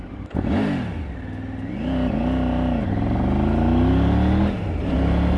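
Triumph Tiger 900 GT's 900 cc inline-three engine accelerating hard through the gears. The revs climb, then drop sharply at upshifts about two and a half and four and a half seconds in, and rise again.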